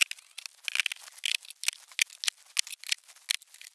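Wooden beehive frames clicking, knocking and scraping against each other and the hive box as they are pushed into a packed super. One frame is jammed in so tightly that its wooden lug breaks.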